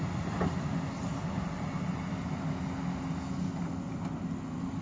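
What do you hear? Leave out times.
Hyundai crawler excavator's diesel engine running steadily under load while its bucket digs into a rocky hillside. Scattered knocks and clatter of bucket teeth and stones sound over it.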